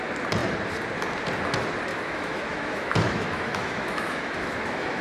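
Table tennis rally: the celluloid ball ticking sharply off the players' rackets and the table, several hits spaced irregularly, the loudest about three seconds in, over steady background hall noise.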